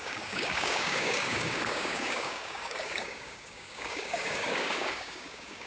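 Sea water washing in on the shore, the wash swelling twice and easing off between.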